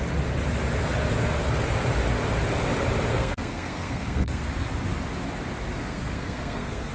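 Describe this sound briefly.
Steady city street traffic noise.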